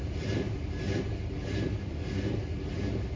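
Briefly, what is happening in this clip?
GMC van's throttle-body-injected engine idling just after starting, heard from inside the cab, running on a computer swapped in from another truck.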